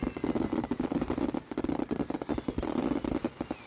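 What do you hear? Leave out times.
Fireworks crackling in a rapid, dense run of pops.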